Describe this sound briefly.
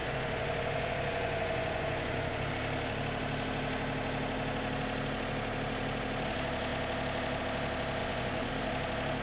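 John Deere tractor engine running steadily.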